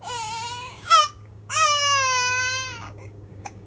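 Infant crying out in three pitched, wavering cries: a short one, a brief yelp, then a longer drawn-out cry about halfway through. A faint steady low hum runs underneath.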